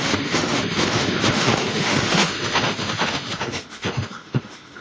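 Sounds of a hooked bream being fought on a spinning rod and reel: dense, irregular scrabbling noise that dies down about three and a half seconds in, followed by a few sharp clicks.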